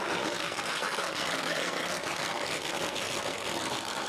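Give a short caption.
Loud V8 engine of a 1964 Ford A/FX gasser with velocity stacks, running through open side headers with a rapid, rattly exhaust as the car drives slowly past.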